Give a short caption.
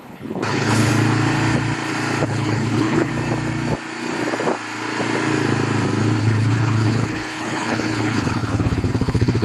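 Small single-cylinder ATV engine idling steadily.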